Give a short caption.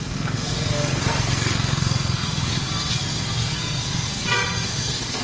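Street ambience.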